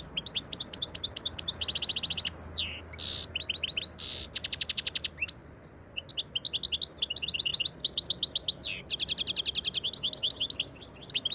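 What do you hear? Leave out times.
European goldfinch singing.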